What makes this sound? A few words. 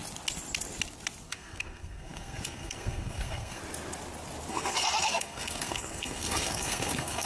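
goat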